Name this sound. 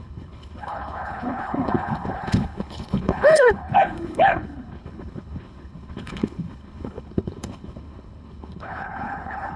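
dog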